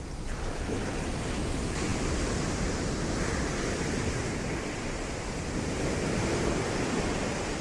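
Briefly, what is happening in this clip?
Sea surf.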